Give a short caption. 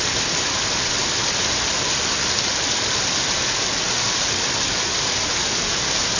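Steady, even rush of falling water, unchanging throughout.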